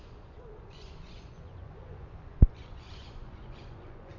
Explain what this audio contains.
Soundscapes > Urban
20250312 JardinsMontbauBusStop Birds Cars Calm
Montbau, Calm, Birds, Jardins, Bus, Stop, Cars